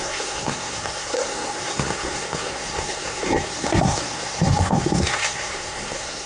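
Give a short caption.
Hands splashing and scooping in shallow stream water between rocks.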